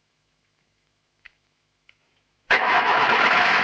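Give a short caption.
A few faint clicks.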